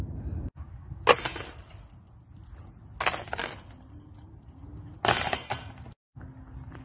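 Flying discs hitting the hanging chains of a disc golf basket three times, about two seconds apart, each a short metallic jangle and clatter as the disc drops into the basket.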